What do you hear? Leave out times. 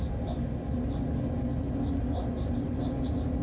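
Freight train heard from inside the locomotive cab while running along the line: a steady, loud rumble with a constant hum, and quick high ticks in clusters over it.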